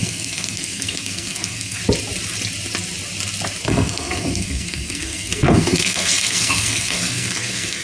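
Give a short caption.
Salmon fillets frying in hot oil in a nonstick pan: dense, steady sizzling and crackling.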